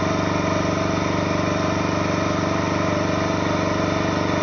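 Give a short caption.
A light knock as the chamber's clear dome lid is set down.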